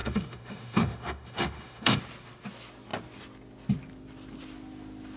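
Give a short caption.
Plywood cabinet being pushed and shifted into place by hand.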